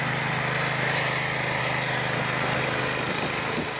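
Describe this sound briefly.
Petrol walk-behind rotary tiller running steadily under load: the small engine's constant drone, with a dense crackling of the tines churning through the soil.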